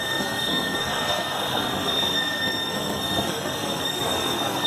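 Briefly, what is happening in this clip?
Steady machinery noise from an automated robotic welding line for car chassis, with a constant high whine running through it.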